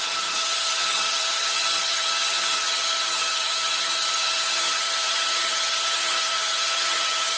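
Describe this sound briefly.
Angle grinder fitted with an Arbortech Mini Pro carving attachment, running with a steady whine as its cutter carves rows of scalloped texture into a wooden board.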